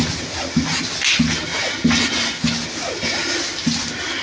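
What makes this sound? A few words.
footsteps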